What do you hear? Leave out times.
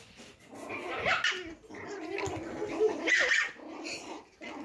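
Chihuahua puppies growling and yipping as they play-fight, in irregular bursts with several sharp high yaps along the way.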